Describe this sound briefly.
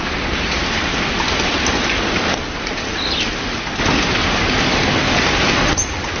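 Steady heavy rain falling as an even hiss, with short high bird chirps now and then.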